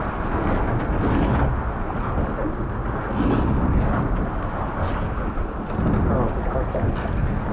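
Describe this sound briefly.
Gusty wind buffeting the microphone over the rush and splash of choppy water against a small sailing boat's hull, with a few knocks and rustles of rope and gloves being handled.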